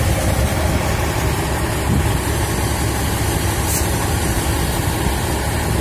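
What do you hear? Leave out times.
Engine of heavy pipeline equipment running steadily at idle, a low rumble under an even hiss.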